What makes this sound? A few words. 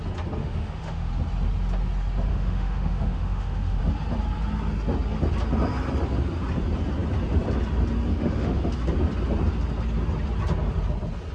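truck engine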